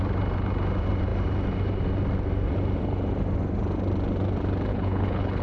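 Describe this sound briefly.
AgustaWestland AW189 helicopter running on the ground: the steady low beat of the turning main rotor over the sound of its twin turboshaft engines.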